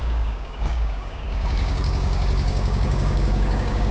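A low, steady rumble with a faint hiss above it.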